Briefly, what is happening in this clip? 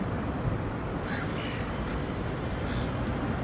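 Steady low rumble of wind and city traffic, with a few short, faint bird calls from the flock of pigeons and silver gulls.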